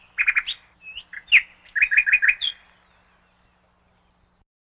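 Bird chirping: short high chirps, some in quick runs of three or four, stopping about three seconds in.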